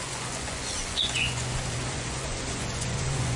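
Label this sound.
songbird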